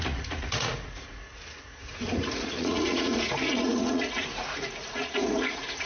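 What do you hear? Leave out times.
American Standard tank-type toilet flushing.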